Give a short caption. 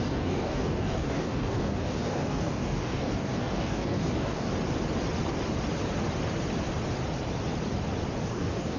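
Mountain creek rushing through a narrow rock gorge over small waterfalls: a loud, steady noise of white water that never lets up.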